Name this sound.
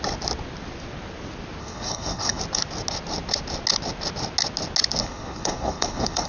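scraping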